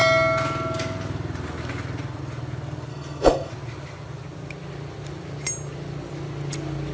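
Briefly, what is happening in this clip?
Steady rumble of road traffic, swelling now and then as vehicles pass.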